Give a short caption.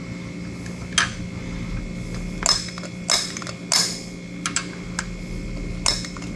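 Hand pump oil can clicking as its trigger is worked, squirting oil down the pushrod holes of an engine being assembled: about a dozen sharp clicks at irregular intervals, over a faint steady hum.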